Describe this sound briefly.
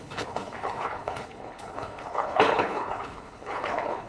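Water running, pouring and dripping into a pan in the kitchen.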